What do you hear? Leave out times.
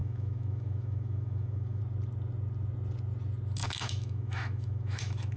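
Screw cap of a glass Jinro soju bottle being twisted open.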